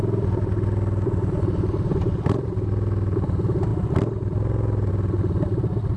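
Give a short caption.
Yamaha Bolt's V-twin engine running through its exhaust while riding. The pitch climbs and drops back several times, evens out.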